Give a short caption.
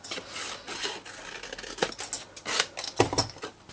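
Scissors cutting through cardstock in a run of short snips at an irregular pace.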